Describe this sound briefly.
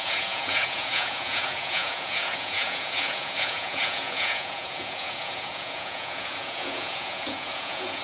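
Chopped onions and ginger-garlic paste sizzling steadily in hot mustard oil in a kadhai, with a spatula scraping and clicking against the pan.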